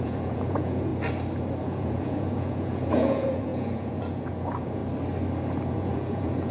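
A person gulping water from a plastic bottle, swallowing over and over without a break, with a sharp knock near the end.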